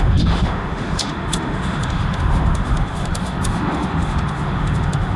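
Handling of an AR-15 and its red-dot sight: a knock about half a second in, then faint, scattered clicks.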